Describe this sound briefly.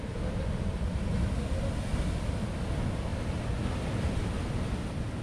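Sea waves washing on a rocky shore, with wind rumbling on the microphone.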